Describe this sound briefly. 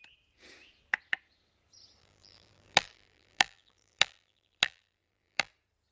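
Hammer striking a steel splitting wedge driven into an upright log, about ten sharp metal-on-metal blows at a steady pace, with a short pause after the first few. The wedge is sinking deeper into the wood to split it.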